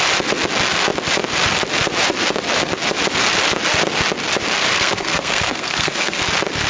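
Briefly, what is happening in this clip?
Fireworks firing in quick succession.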